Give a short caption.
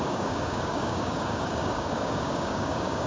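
A tall, multi-tiered waterfall cascading over rock ledges: a steady, unbroken rush of falling water, deep and even, with no breaks or changes.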